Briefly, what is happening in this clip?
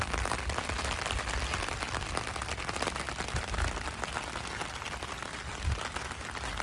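Steady heavy rain, with drops hitting a clear plastic umbrella held over the microphone.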